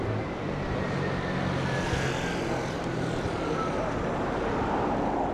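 A motor vehicle passing close by in street traffic: a steady engine hum, with a whine that slowly falls in pitch and a rush of noise that swells about one and a half seconds in and then eases.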